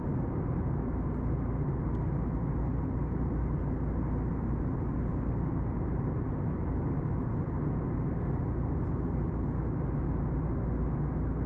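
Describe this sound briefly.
Steady cabin noise of an Airbus A321neo airliner in flight: a constant rush of engine and airflow noise heard from a window seat, with a few faint ticks.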